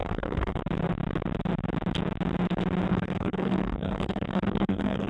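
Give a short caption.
Rally car engine heard from inside the cabin while driving a stage, loud and continuous over road and tyre noise.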